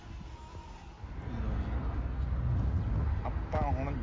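Steady low road and engine rumble inside a moving car's cabin, coming up about a second in, with a man starting to talk near the end.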